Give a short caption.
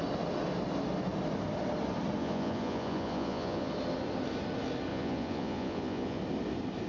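SNCF BB 26000 electric locomotive hauling a loco-hauled TER train of coaches past the platform.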